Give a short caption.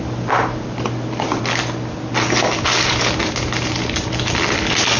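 Plastic parts bag crinkling, with light clicks and clinks of small metal mounting hardware (screws, springs, an Allen wrench) as a Koolance CPU water block kit is unpacked; a couple of sharper clicks stand out.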